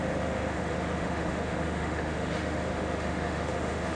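Car engine running with a steady hum, heard from inside the car while it drives.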